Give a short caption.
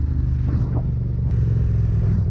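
Motorcycle engine running steadily at low revs while the bike slows, with rushing wind noise on a helmet-mounted microphone.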